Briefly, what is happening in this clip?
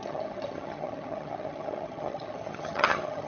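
A few light clicks and taps from handling a 1/24 diecast model of a Ford Crown Victoria police car as its opening hood is lifted.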